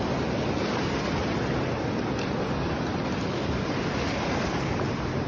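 Ocean surf washing up the beach into the shallows: a steady rush of breaking and draining water.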